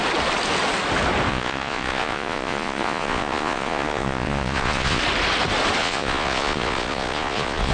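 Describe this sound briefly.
River whitewater rushing steadily.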